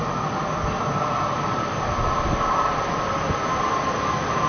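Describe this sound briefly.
E6-series Shinkansen coming into and running along the station track.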